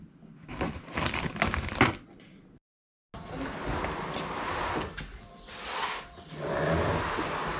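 Household handling noise: a quick run of knocks and clicks, a sudden cut to silence, then several seconds of rustling and bumping as a fabric sofa's back cushions are pulled and shifted.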